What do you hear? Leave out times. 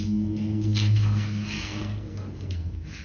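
Hair-cutting scissors snipping and a comb being handled in the hair: a series of sharp clicks and rustles.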